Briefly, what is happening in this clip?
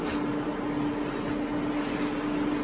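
Steady machine hum with a constant low tone.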